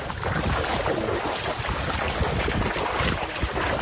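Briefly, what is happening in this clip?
Wind buffeting the microphone in irregular gusts, over the rush of sea water.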